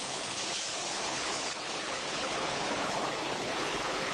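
Heavy rain pouring down on wet pavement, a loud, steady hiss.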